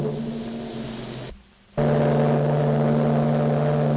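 Ocean liner's steam whistle blowing, a chord of steady low tones. One blast trails off, then after a brief silence a second, longer blast starts about one and a half seconds in.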